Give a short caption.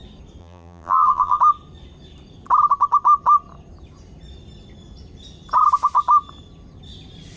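Zebra doves (perkutut) cooing.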